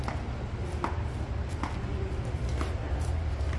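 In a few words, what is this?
clicks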